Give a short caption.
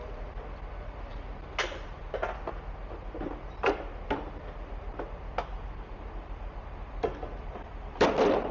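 Steady rumble of a train with a series of sharp knocks and clunks.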